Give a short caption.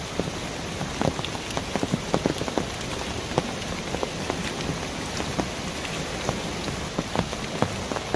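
Mountain stream cascading over rocks: a steady rush of water with many small, quick splashes.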